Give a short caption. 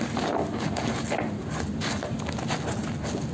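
Wet, soaked bar-soap remnants squished and rubbed between lathered hands: an irregular run of wet squelches and soft clicks from the foam and the soft soap.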